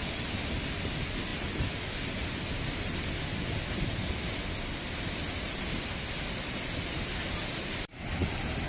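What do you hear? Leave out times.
Athirappalli Falls' water rushing steadily over rock, a continuous even roar.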